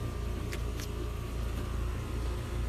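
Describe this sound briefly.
Newly installed Trane HVAC system running.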